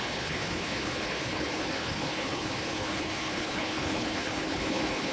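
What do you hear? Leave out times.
Steady hum of a powered-up DMG Mori NLX2000SY CNC turning center at idle: an even rushing fan noise with a few low steady tones.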